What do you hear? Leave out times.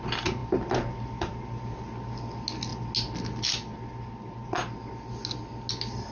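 Scattered light metallic clicks and clinks from a Mul-T-Lock Interactive C series padlock being taken apart by hand, its shackle pulled free and the steel lock body handled.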